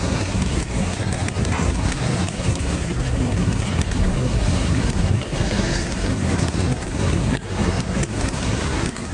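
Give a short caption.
Steady, loud rushing noise of wind and falling snow on the microphone of a bicycle rider.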